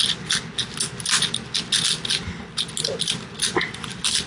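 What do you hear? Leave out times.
Celeritas MGC 6 6x6 speed cube being turned fast in a solve: rapid plastic clicking and clacking of layer turns.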